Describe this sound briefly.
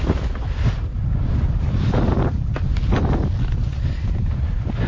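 Wind rushing over the microphone during a fast ski descent, a heavy steady rumble.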